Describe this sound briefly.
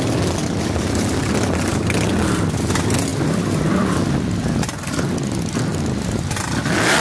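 Several motorcycle engines running at close range and being revved, their pitch repeatedly climbing and falling.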